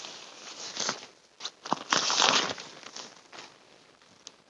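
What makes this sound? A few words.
tarp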